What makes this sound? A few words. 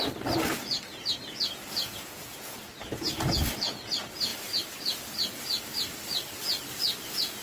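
chick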